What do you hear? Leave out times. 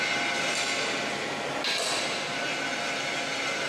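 Ficep Excalibur CNC steel-beam processing line running with a steady machine hum and whine.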